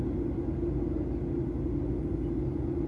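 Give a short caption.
Steady cabin drone of a Boeing 737-800's CFM56-7B turbofan engines and airflow, heard from a window seat in flight.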